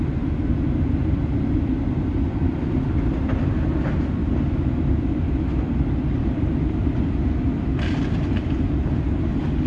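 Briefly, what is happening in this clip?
Heavy John Deere excavator's diesel engine running steadily while its demolition attachment crushes and tears the metal body of a school bus.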